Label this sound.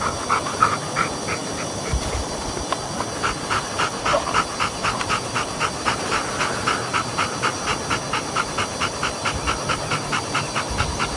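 dog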